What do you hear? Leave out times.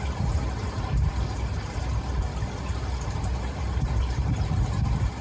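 Wind buffeting the microphone: an uneven low rumble that surges in gusts.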